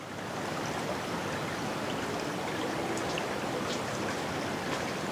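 Steady rush of running stream water, fading in at the start, with a few faint high ticks scattered through it.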